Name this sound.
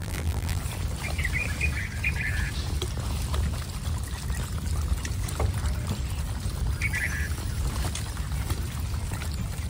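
animal calls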